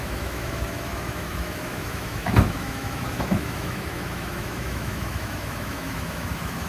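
A steady low hum with faint tones in it, with a sharp click about two and a half seconds in and a softer one a second later.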